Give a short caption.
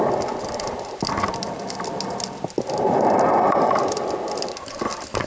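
Scuba regulator heard underwater.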